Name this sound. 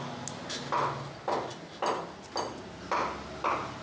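spoon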